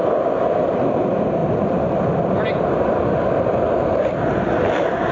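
Skateboard wheels rolling steadily over asphalt, a continuous even rolling noise.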